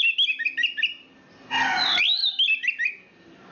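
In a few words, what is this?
thrush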